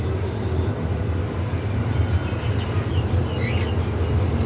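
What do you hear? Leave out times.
Cockatiels calling.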